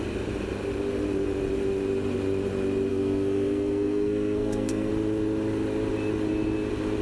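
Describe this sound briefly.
Kawasaki Z900's inline-four engine running under way.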